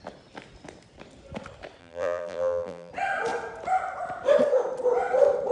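Footsteps on pavement, then from about two seconds in a dog barking in a steady run of calls.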